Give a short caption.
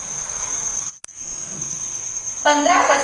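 A steady, thin, high-pitched whine runs throughout, like a cricket's continuous trill.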